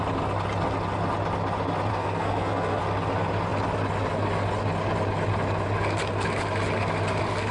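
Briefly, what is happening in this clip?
Motor-driven meat grinder running steadily with a low hum, its auger crushing hard cookies through the cutting plate with a continuous gritty crunching.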